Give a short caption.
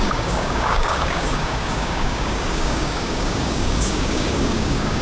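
River water flowing and splashing around a wading fly angler.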